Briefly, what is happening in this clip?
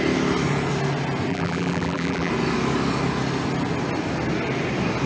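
Road traffic passing on a city street, cars and motorbikes, their engines running steadily.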